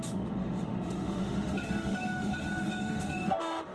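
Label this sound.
locomotive horn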